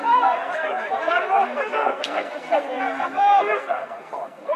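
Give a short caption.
Several people talking over one another, loud and continuous.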